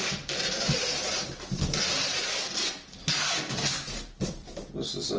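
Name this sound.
packing tape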